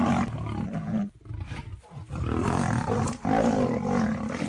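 Big cat roaring and snarling in loud, rough bouts, broken twice by short pauses around the middle.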